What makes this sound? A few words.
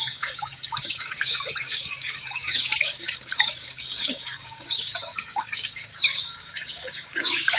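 fish splashing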